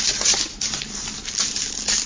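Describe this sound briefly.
Plastic wrapping film on a cardboard CD sleeve being pierced with a folding knife and torn open: crinkling and tearing with an irregular string of short crackles and scratches.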